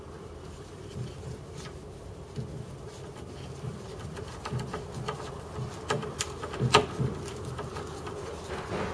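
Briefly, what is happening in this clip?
Hand screwdriver turning screws into a sash cord cleat in a wooden sash window frame.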